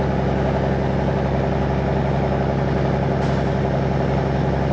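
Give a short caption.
International 9900 heavy truck's diesel engine running steadily as the truck drives, heard from inside the cab.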